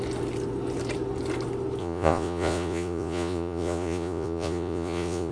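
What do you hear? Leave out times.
A bare hand squishing and mashing boiled potato with fried onions and chilies for bhorta on a stainless steel plate: soft wet squelches and small ticks.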